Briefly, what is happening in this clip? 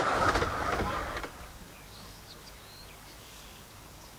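Miniature steam train approaching and passing close by, its running noise building to a loud rhythmic clatter as it goes past.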